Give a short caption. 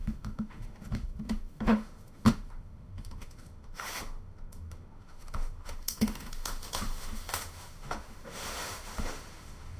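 A box of 2023-24 Upper Deck Artifacts hockey cards and its packs being torn open by hand: several stretches of tearing and crinkling wrapper, with clicks and knocks from the cards and cardboard being handled.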